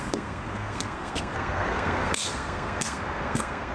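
Firecrackers going off inside a lidded non-plastic step trash can packed with cat litter and laundry powder: several short, muffled pops spread over a few seconds, the loudest about two and a half seconds in. The packing keeps the blasts dull, measured at about 84 dB.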